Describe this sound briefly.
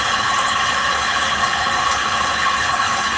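Toilet cistern refilling: water running in through the fill valve with a steady hiss and a few held tones, unchanging throughout.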